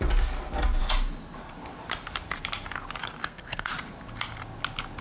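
Small plastic clicks and handling noise from a compact camera turned over in the hands, with a brief rustle near the start.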